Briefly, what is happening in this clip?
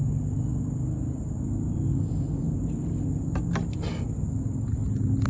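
A steady, high-pitched chorus of insects drones without a break, over a low rumble.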